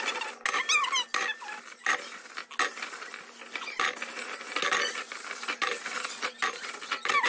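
Small, hard green crab apples dropped one by one into a stainless steel bowl: irregular knocks and clinks on the metal, about a dozen, some followed by a short ring of the bowl.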